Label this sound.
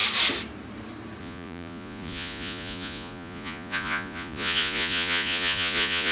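sanding block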